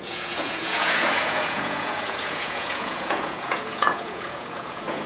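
Beaten eggs with sliced tomato and onion poured into hot oil in a stainless steel frying pan, sizzling: the hiss swells about half a second in and then slowly eases off, with a couple of light taps near the middle.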